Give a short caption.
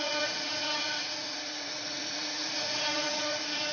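CNC router spindle running steadily with a high whine while its bit carves grooves and a beaded border into a wooden panel, over the hiss of the cut.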